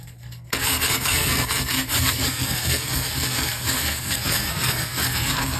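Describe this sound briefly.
Tap water running into a glass vessel sink and a bristle brush scrubbing the wet, soapy glass.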